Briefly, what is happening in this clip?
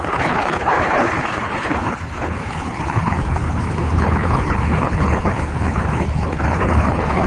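Wind rushing over the microphone of a moving vehicle on a wet road, with its engine and tyres running low and steady underneath.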